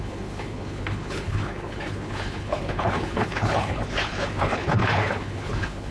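Hands kneading sticky bread dough on a silicone mat: irregular soft squelches as the dough is pushed, folded and peeled off the mat, the loudest about five seconds in. The dough is still sticky, early in the kneading.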